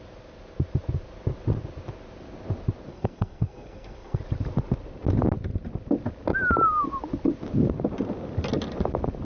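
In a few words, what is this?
fish landing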